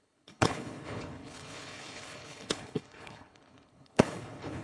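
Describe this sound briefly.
Aerial firework shells bursting: four sharp bangs.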